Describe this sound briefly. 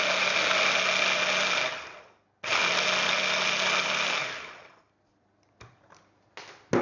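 Bosch ErgoMixx MSM66150 hand blender driving its chopper bowl attachment, chopping a thick mixture. The motor runs in three loud bursts with short stops between.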